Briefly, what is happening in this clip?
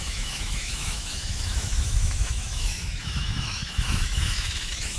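Aerosol tire-shine spray hissing onto the truck's tires, with an uneven low rumble underneath.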